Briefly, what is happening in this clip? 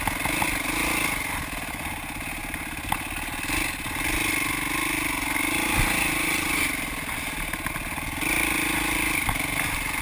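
Dirt bike engine running and revving up and down under the rider's throttle on a rough trail.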